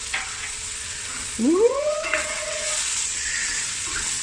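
Onions and masala spice frying in oil in a stainless steel pot, a soft steady sizzle, with a wooden spoon stirring through it in the second half. A little under one and a half seconds in, a voice gives one wordless exclamation that rises in pitch and holds for about a second, the loudest sound.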